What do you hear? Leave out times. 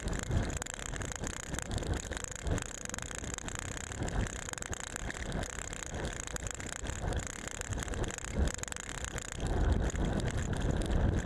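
Seatpost-strapped camera rattling hard in its mount on a road bike descending fast, a dense irregular clatter over a steady rushing noise.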